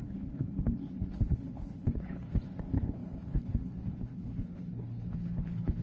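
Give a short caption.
Footsteps of a person walking on a concrete walkway, heard as irregular soft knocks together with phone-handling bumps, over a steady low hum.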